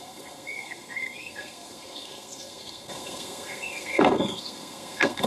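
Small birds chirping in woodland, then two hard wooden knocks about a second apart as a wooden cutting board is brought down on a plank table, the first the louder.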